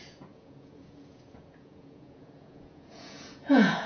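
A woman's sharp exhale about three and a half seconds in, ending in a short voiced sigh that falls in pitch; a fainter breath at the very start.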